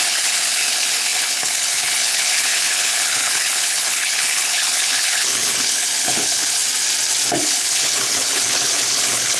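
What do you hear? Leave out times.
Pork belly slices sizzling steadily in a frying pan, with a few light knocks and clicks of kitchen utensils.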